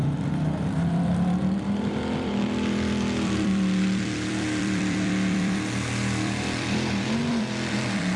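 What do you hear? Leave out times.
V-8 engine of a hot rod pulling tractor running flat out as it drags the weight sled down the track, its pitch wavering with the load.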